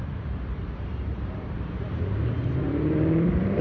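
Steady low outdoor rumble, with a motor vehicle's engine rising in pitch and getting louder over the last second or two.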